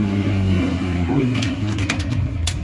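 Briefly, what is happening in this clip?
Coins clinking and dropping in a coin pusher arcade machine, with many separate sharp clinks spread throughout over a low steady rumble.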